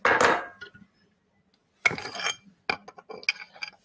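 A hacksaw set down on the bench among metal files, a metallic clatter about half a second in. Then a ringing metal clink and a few short clicks as the bench vice and the aluminium block in it are handled.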